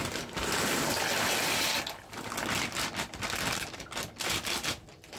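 Dry macaroni poured from a plastic packet into a pot of boiling water: a dense rush of pasta and splashing for about two seconds, then scattered patters and crinkling of the plastic packet as the last pieces are shaken out.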